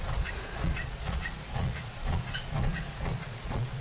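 Scissors cutting through cotton blouse fabric: a faint run of short, irregular snips and cloth rubbing as the blades work along the chalk line.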